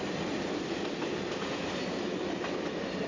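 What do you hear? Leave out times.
Union Pacific passenger cars at the tail of a steam excursion train rolling past on the track, a steady rumble with the wheels clicking now and then over the rails.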